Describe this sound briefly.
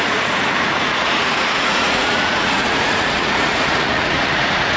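Airbus A330 airliner's twin jet engines running as it rolls along the runway: a steady rushing noise that grows slightly louder.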